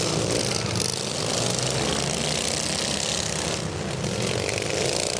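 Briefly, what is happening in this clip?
Several racing riding lawn mowers' small engines running hard together, their pitch rising and falling over and over as the mowers circle the track and pass close by.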